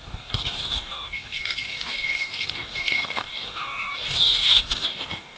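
Dogs making vocal noises as they play, with an Akita puppy among them: a thin high whine through the middle and a short bent yelp about three and a half seconds in, with light scrabbling clicks.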